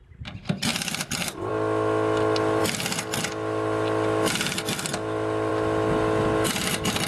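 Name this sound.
impact wrench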